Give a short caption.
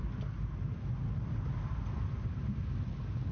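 Steady cabin noise of a car driving along a road: a constant low rumble of engine, tyres and wind, with a lighter hiss over it.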